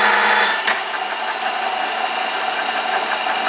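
Jarbe F2-CM universal milling machine running under power feed, its feed gearing whirring; about half a second in there is a sharp clunk as the feed is shifted, and the machine goes on running more quietly and steadily.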